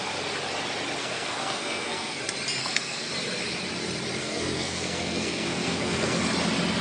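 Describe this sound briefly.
A vehicle engine running over a steady background noise.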